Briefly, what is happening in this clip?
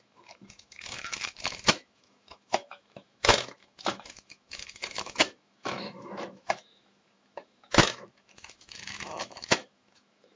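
Praktica LTL 3 35mm SLR being worked with its back open.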